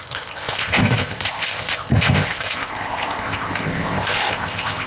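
Water splashing and dripping into a shallow fish tank from a catfish held in a cloth above it, with two dull knocks about one and two seconds in, then a steady trickle.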